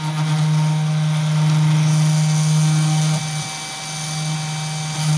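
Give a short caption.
CNC2418 desktop router running.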